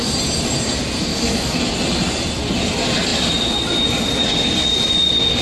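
Intermodal freight train rolling past with a steady rumble of wheels on rail. A thin, high wheel squeal rises out of it from about three seconds in until near the end.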